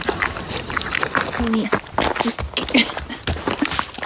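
Wild pony licking and nuzzling a hiker's bare skin for the salt in her sweat: irregular soft smacks and clicks of its lips and tongue close to the microphone.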